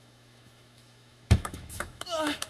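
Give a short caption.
Table tennis ball clicking lightly a few times over a steady arena hum.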